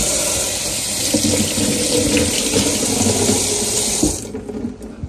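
Kitchen tap running into a stainless steel sink, the stream splashing onto a plastic container in the basin. It shuts off after about four seconds and the splashing dies away.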